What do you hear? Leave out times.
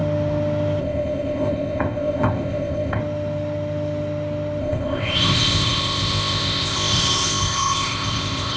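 Sliding-table panel saw: a steady machine hum.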